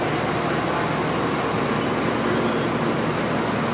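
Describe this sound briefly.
Steady mechanical drone of dyno-bay machinery.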